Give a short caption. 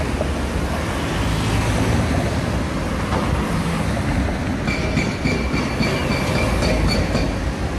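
Street traffic dominated by a tram going by.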